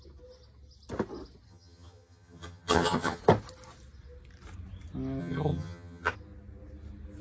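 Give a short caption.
Scattered clicks and clatter of hand tools and plastic mower parts being handled while a mower's fuel filter is taken out.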